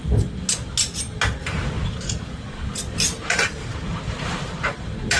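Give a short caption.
Utensils clinking and scraping against a metal pan as pancit noodles are tossed and mixed, in irregular sharp clicks over a steady low rumble.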